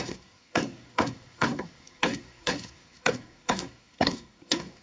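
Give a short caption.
A metal blade chopping into a thick wooden plank to cut a notch in its edge.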